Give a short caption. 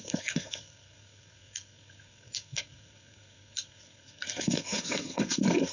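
An empty plastic bottle with wooden popsicle sticks on it being handled and pressed by hand: scattered crinkles, taps and clicks in a few short clusters, over a faint steady hum.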